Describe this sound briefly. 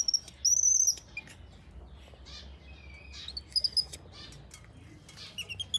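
Baby monkey screaming in short, high-pitched squeals that rise and fall, coming in clusters of two or three several times.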